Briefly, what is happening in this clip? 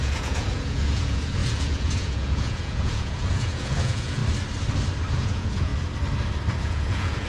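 Freight train of tank cars rolling past: a steady rumble of steel wheels on rail with the clickety-clack of wheels over rail joints.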